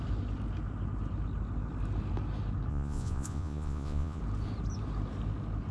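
Small engine running steadily with a low, even hum, with a few faint clicks over it.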